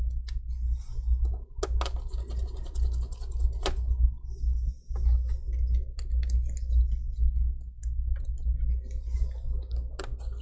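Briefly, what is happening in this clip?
Small screwdriver driving screws into a laptop's screen frame: irregular sharp clicks and ticks with short bursts of scratchy rubbing, over a steady low hum.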